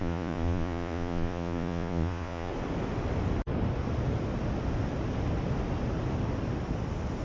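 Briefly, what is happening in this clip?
Steady rush of water from a mountain spring stream.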